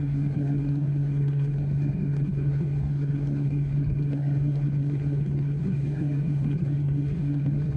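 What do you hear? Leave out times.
Cabin drone of an Airbus A340-600 on final approach with flaps extended, its four Rolls-Royce Trent 500 turbofans running steadily.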